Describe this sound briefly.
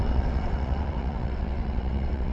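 Diesel commuter train passing close by, led by an EMD F59PHI locomotive.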